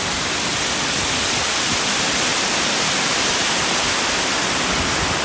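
Large waterfall's falling water rushing as a steady, even hiss of noise.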